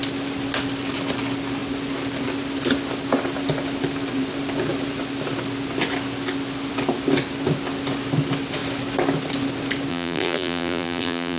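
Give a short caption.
Scissors snipping and clicking at a cardboard box and its packaging.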